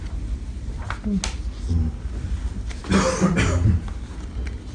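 Sheets of paper being handled and shuffled, with a few sharp clicks and light rustles and a louder burst of noise about three seconds in.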